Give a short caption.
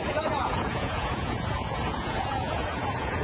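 Speedboat engine running at speed.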